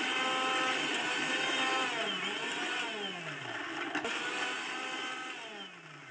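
Mixer grinder motor running with a high whine while grinding onions and garlic, its pitch sliding down several times and the sound fading toward the end as the motor slows.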